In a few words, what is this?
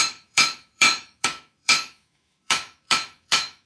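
hammer on anvil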